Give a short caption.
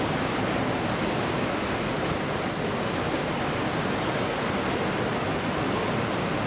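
Fish-processing line's conveyors and machinery running: a steady, even rush of machine noise with a faint constant high whine.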